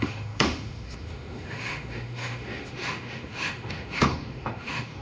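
A hammer knocking on old scrap-wood boards a few times, the sharpest blows about half a second in and about four seconds in, with fainter knocks and scraping of boards being handled in between.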